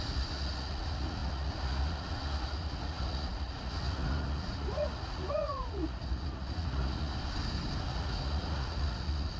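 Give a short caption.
Gusty wind buffeting an action camera's microphone while wing foiling, with water rushing and splashing under the board.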